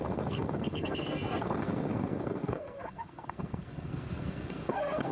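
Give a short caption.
Wind rushing over the microphone with the running noise of a moving vehicle, a dense, steady roar.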